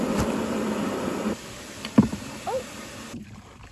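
Water splashing and churning in a plastic tub as hands work in it, loud for the first second and a half and then softer, with a sharp knock about two seconds in.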